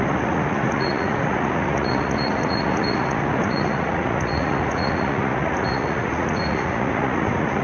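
Canon imageRUNNER 2545 photocopier touch panel beeping at each press of the arrow key while scrolling through the settings menu: about a dozen short high beeps at uneven intervals, starting about half a second in, over a steady hiss.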